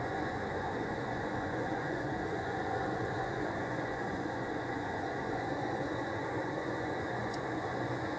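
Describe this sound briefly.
Propane burner running steadily as it heats the hot-bulb head of a Lanz Bulldog's single-cylinder two-stroke engine.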